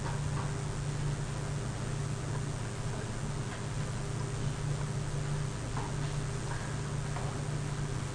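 Steady low electrical or fan-like hum with an even hiss of background noise, and a few faint clicks.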